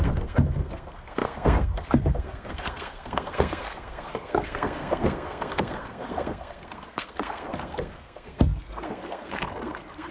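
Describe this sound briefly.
Kayak paddles dipping and splashing in river water in irregular strokes, with occasional low thumps.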